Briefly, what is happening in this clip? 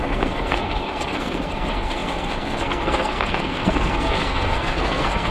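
Electric bike with a 750-watt conversion kit riding over a gravel trail: steady rolling and rattling of the tyres and frame on the gravel, with a faint steady whine from the kit's motor.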